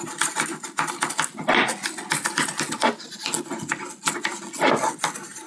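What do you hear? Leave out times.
An old toothbrush wet with xylene scrubbing the internal threads of an aluminium workpiece: quick irregular scratching and clicking of bristles on metal.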